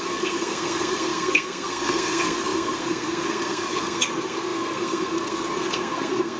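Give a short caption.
Many short, high, downward-slurred bird chirps, some in quick runs, over a steady low hum.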